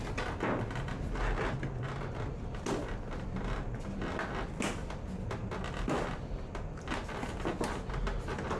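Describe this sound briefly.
Monitor packaging being handled in a cardboard box.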